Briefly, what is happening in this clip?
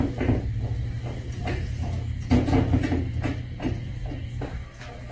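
Hands pushing and rubbing along a person's clothed back: irregular fabric rustling and scuffing with short clicks, over a low steady hum.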